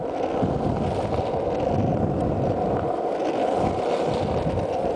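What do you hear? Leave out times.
Steady rolling roar of freebord wheels on asphalt during a downhill run.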